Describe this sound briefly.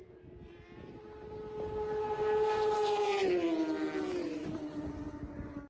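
Racing motorcycle engine passing at speed.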